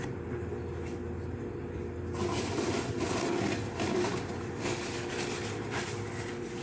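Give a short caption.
Close-up eating sounds: noodles being chewed.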